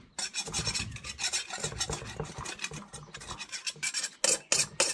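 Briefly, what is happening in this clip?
A scraper rasping over the steel shell of an M42 helmet in quick repeated strokes, taking off paint softened by paint stripper.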